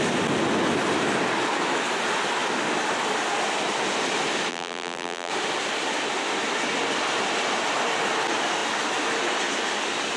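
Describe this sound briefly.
Freight cars of a manifest train rolling past: a steady rush and rattle of steel wheels on rail that swells and eases a few times as auto racks, tank cars and boxcars go by.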